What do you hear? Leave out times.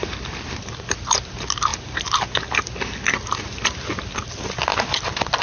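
Close-miked chewing of food.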